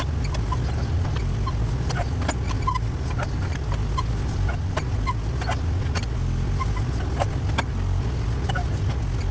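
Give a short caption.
Backhoe engine running steadily at working speed while the boom and bucket dig and swing, with short faint chirps and clinks scattered through and a few brief knocks.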